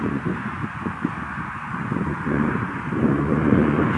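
Wind rumbling unevenly on the microphone over a steady outdoor hiss, with no distinct event.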